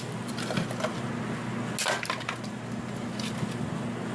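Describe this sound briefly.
Wooden baton striking the spine of a Gerber LMF II fixed-blade knife set into a log round, splitting it.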